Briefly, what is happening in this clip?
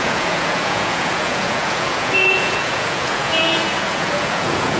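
Heavy rain pouring steadily onto a flooded street.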